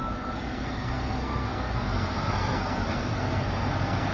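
Steady city street traffic: a low engine rumble from vehicles at a busy intersection, growing slightly louder toward the end.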